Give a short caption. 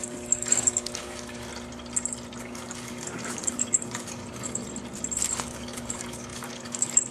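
Drinkwell Platinum pet water fountain running: its pump hums steadily and the water trickles.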